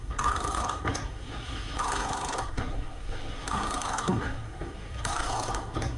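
A wall clock being wound with a key: four rounds of ratchet clicking about every second and a half, each ending in a sharper click.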